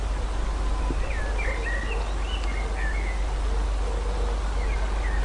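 Songbirds chirping in short high phrases, a cluster of them a second or two in and more near the end, over a steady low rumble.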